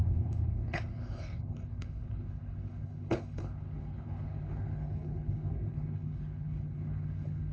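Small clicks of a plastic cosmetic tube and its cardboard box being handled, with one sharper click just before the middle, over a steady low hum.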